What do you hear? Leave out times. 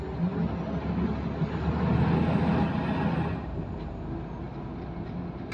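Scania L94UB bus's diesel engine heard from inside the saloon, building up revs as the bus pulls away from standstill.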